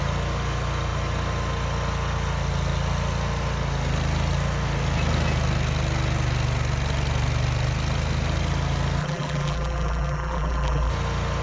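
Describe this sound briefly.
Vermeer stump grinder's engine running steadily while the cutter wheel grinds a stump.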